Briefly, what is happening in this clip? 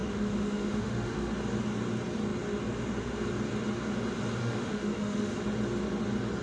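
Steady mechanical hum of an idling engine.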